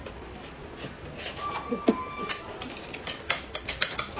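Chopsticks clinking and scraping against porcelain plates during a meal, with many sharp clicks; the loudest clink comes about one and a half seconds in.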